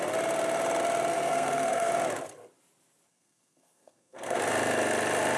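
Electric sewing machine stitching a seam at a steady speed. It stops a little over two seconds in, falls nearly silent for about two seconds, then starts again at the same speed.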